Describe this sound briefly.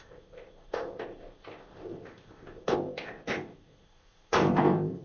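Irregular metallic clicks and clunks of a wrench working the bolts on the boot hatch hinge.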